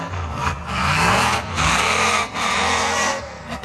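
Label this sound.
monster truck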